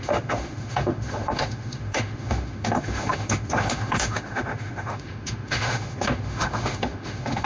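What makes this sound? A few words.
kitchen utensils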